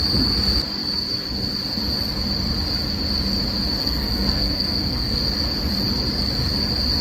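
Insects singing in a steady, unbroken high-pitched chorus, over a faint low background rumble.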